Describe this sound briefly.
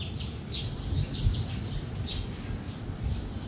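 Small wild birds chirping off-screen in many quick, high, short notes over a low background rumble.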